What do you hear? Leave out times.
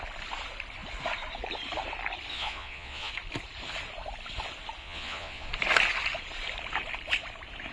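Thick pond mud and shallow water sloshing and squelching, with irregular splashes, as a person wades through a drained pond and gropes through the mud by hand.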